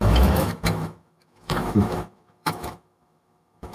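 Handling noise from small repair hand tools: four short knocks and scrapes, irregularly spaced, the first and longest with a dull low bump. It fits tools being set down and picked up while a small ribbon-cable connector is freed from a laptop logic board.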